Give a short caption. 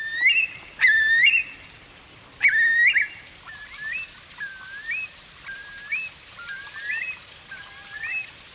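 Eurasian curlew calling.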